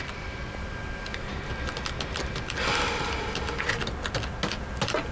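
Typing on a laptop keyboard: scattered key clicks, sparse at first and coming quicker and louder in the second half.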